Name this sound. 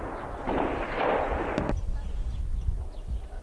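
explosion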